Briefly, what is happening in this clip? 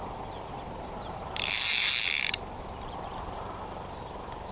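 Fly reel's click-and-pawl drag screaming as a hooked fish runs line off into the backing.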